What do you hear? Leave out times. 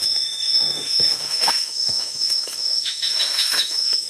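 Night insects trilling steadily in one high tone, with irregular rustling and light splashing steps through swampy undergrowth.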